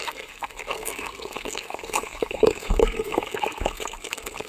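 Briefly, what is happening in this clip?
A block of ice melting in water, heard through contact microphones frozen inside it: a dense, continuous crackle of tiny clicks and pops.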